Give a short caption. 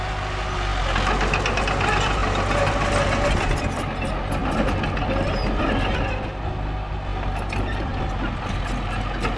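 Mini bulldozer engine running steadily under load, with scattered clanks and scraping over the engine hum.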